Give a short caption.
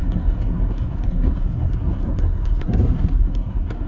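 A car driving in city traffic, heard from inside the cabin: a steady low rumble of engine and tyres on the road.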